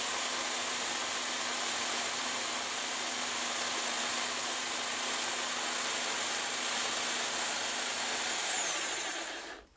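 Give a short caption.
A mains electric drill spinning a flycutter across an aluminium bar, running with a steady high whine.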